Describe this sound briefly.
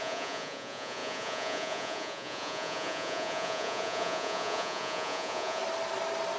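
Electric balloon inflator switched on and running, a steady motor whine over a rush of air as it blows up a foil balloon through a straw.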